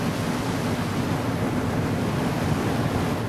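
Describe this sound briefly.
Ferry's engines running with a steady low hum under wind on deck.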